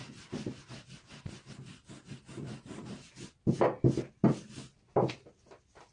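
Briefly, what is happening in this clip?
A long wooden rolling pin rolling thin sheets of baklava dough by hand on a floured wooden table: a rubbing swish in repeated strokes.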